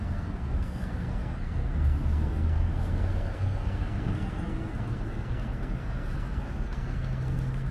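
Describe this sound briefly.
Road traffic: car engines running and passing, a steady low rumble.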